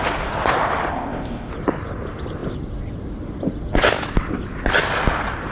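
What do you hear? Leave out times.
Distant shotgun shots from hunters opening turtle dove season: about a dozen scattered reports, some in quick pairs, each trailing off in a rolling echo.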